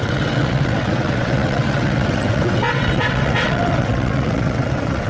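Street traffic: a steady car engine rumble, with a few short horn toots about two and a half seconds in.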